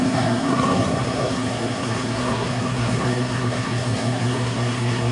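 Carrier central air conditioner outdoor condensing units running: a steady mechanical hum of compressor and fan, with a low drone that pulses evenly about three times a second.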